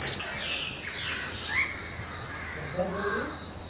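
Wild birds calling in woodland: a string of short calls, some high and chirping, some sliding in pitch, the loudest just at the start.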